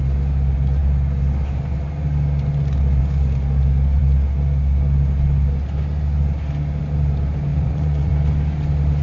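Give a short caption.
Hyundai Galloper SUV driving slowly over a rough dirt track, heard from inside the cabin: a deep, steady engine and road rumble.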